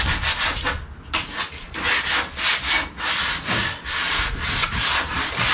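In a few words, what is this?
scraping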